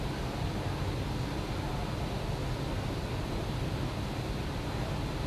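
Steady low hum and hiss of room tone in a small meeting room, even and unchanging throughout.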